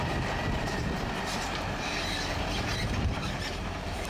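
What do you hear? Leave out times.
Diesel engine of a backhoe loader running steadily.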